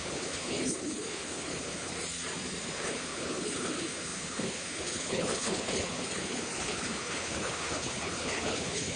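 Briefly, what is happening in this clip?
High-pressure car-wash wand spraying soapy water against a car's body, a steady hiss.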